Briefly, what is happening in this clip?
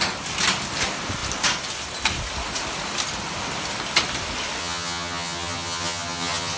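Thunderstorm: heavy rain falls steadily, with sharp taps of drops striking nearby surfaces.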